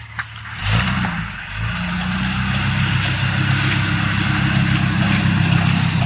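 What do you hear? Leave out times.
Jeep engine pulling through a deep off-road rut.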